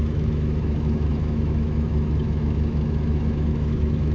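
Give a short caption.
Car engine idling steadily, a low even hum.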